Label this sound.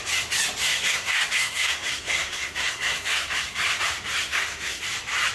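tire brush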